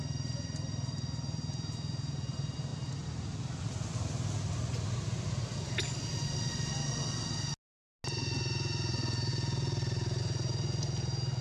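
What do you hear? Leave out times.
Steady low background rumble with a thin, steady high-pitched whine over it, and no distinct animal calls.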